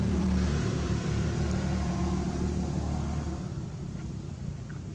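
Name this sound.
vehicle engine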